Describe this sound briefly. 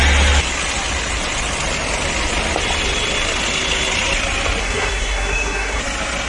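Vehicles on a snowbound road, with a low rumble and voices in the background.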